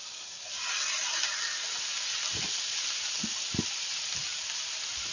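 Diced bell peppers and onions sizzling in a hot skillet as raw ground beef is pressed in to brown. The sizzle grows louder about a second in and stays steady, with a few soft low knocks from the meat being handled in the pan.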